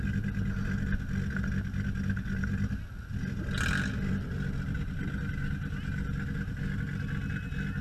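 A demolition-derby car's engine running as the car backs up, heard from inside the gutted cabin, with a steady whine over it. A short hiss about three and a half seconds in.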